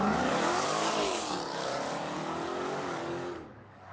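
Dodge Challenger's engine revving hard as it accelerates, its pitch rising and falling several times, then cutting off suddenly about three and a half seconds in.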